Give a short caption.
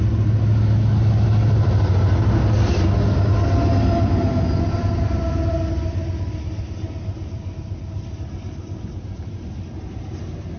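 Norfolk Southern intermodal freight train rolling through a grade crossing, a steady rumble of cars and wheels on the rails.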